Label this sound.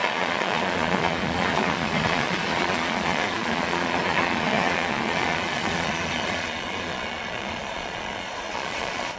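train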